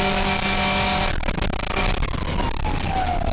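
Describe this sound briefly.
Fire ladder truck on an emergency run, heard from inside the cab. Its siren wails, falling and rising in pitch, over the engine's deep drone.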